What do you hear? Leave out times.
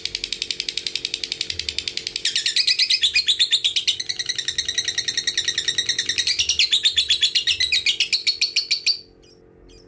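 Fischer's lovebird giving the long, rapid, high-pitched chattering trill known as 'ngekek panjang', the drawn-out chatter prized in lovebird singing.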